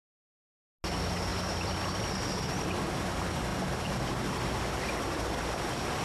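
Steady, low-level outdoor creekside ambience: an even hiss with a faint, steady high-pitched tone above it. It follows about a second of dead silence near the start.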